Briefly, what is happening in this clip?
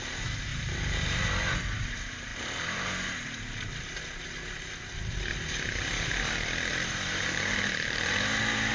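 ATV engine under way on a dirt trail, its pitch rising and falling over and over as the throttle is opened and eased.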